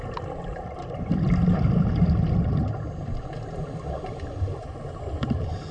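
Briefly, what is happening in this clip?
A scuba diver breathing through a regulator underwater.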